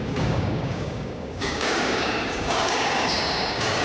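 Squash rally: a squash ball struck by rackets and thudding off the court walls several times, with shoes squeaking on the wooden court floor.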